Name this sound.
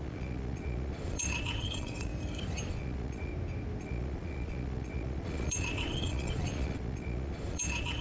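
clink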